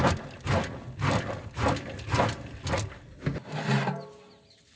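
Popped corn rattling and swishing inside a large covered aluminium pot as it is shaken about twice a second to coat it with mint powder and salt. Near the end the shaking stops and the metal lid scrapes and rings briefly as it is lifted.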